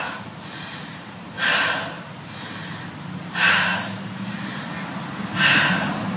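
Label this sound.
breathing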